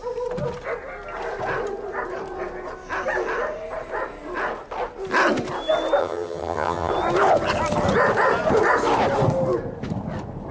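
Dogs howling in long held calls that overlap, with sharper barks and yelps in the second half.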